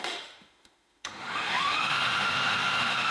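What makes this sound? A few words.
food processor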